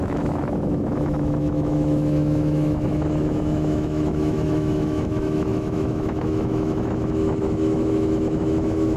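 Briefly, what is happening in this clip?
Motorboat engine running steadily under way.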